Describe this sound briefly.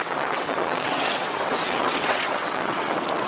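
Swamp buggy engine running steadily while the buggy drives across a grassy field, heard from on board.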